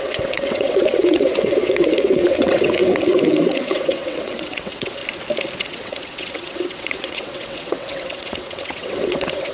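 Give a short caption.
Underwater sound picked up by a camera in its housing: a steady hum with scattered faint clicks and crackles.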